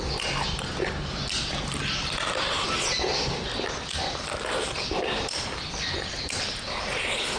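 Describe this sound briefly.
Close-up eating sounds: a person chewing rice and chicken with wet mouth clicks and lip smacks, many short irregular clicks throughout.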